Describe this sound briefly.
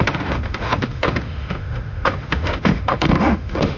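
Irregular light clicks, taps and knocks of hands handling keys and parts around an open motorcycle seat compartment.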